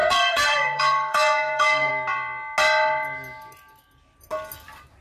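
Puja hand bell (ghanta) rung during arati, about two rings a second. The ringing stops just under three seconds in and dies away, with a light knock near the end.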